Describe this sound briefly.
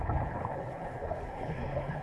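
Underwater scuba ambience.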